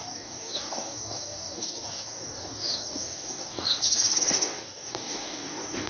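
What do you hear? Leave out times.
Insects droning steadily at a high pitch.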